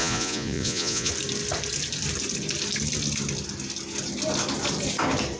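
Water running from a garden hose and splashing over a bunch of leaves being rinsed by hand. A single sharp knock about four and a half seconds in, after which the running water stops.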